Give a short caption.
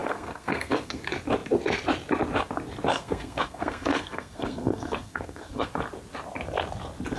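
A person biting and chewing pizza crust close to a clip-on microphone: a steady run of small, irregular crunches and mouth sounds.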